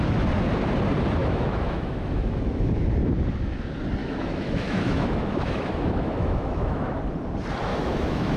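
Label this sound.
ocean waves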